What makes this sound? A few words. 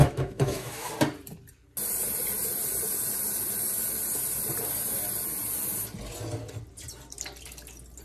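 sink tap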